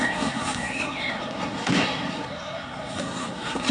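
Plastic VHS cassette cases being handled and moved about in a plastic storage tub, with soft rubbing and one sharp clack of plastic knocking on plastic about two seconds in.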